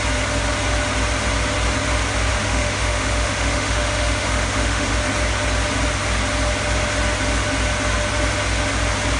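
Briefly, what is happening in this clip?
Primus RS16 commercial washing machine running.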